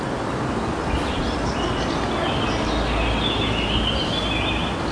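Outdoor ambience: a steady background hiss with small birds chirping repeatedly, the calls clustered from about a second in until near the end.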